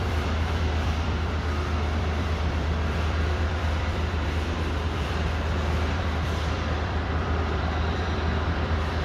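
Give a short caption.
A long-handled scrubbing brush working over a soaked, foamy silk carpet, over a steady low machine hum.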